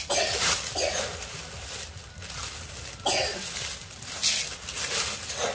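A run of short rustles and scrapes, about six of them, with gaps of half a second to two seconds, as of something being handled.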